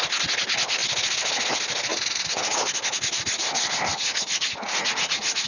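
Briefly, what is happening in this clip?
Sanding rust off the sheet-metal cowl of a 1950 Ford F1 pickup.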